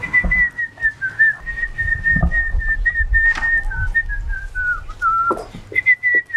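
A person whistling a tune: one high wavering note line that steps about and drifts slowly lower, breaking off briefly near the end before starting again. A few soft thumps sit underneath.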